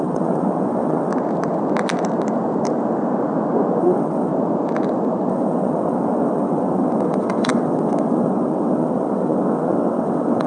Utena, Lithuania - between birch and pine
I found some symbiosis in the trees: birch and pine almost merged together. swaying in the wind their "conjugation" makes this subtle cracking micro sound
19 February 2012